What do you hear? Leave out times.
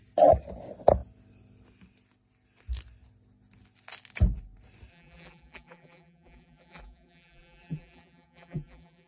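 Handling noise of a plush toy being turned and its fabric overalls tugged on a wooden tabletop: fabric rustling and scraping with several sharp knocks.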